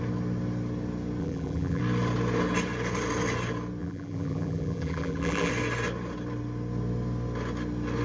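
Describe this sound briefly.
Bench grinder running with a steady motor hum while a steel pipe fitting is pressed to the wheel again and again, each pass giving a harsh grinding rasp. The grinding takes the burr off the pipe piece so it will fit.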